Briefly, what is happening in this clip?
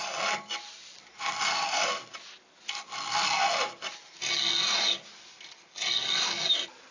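Steel being worked by hand.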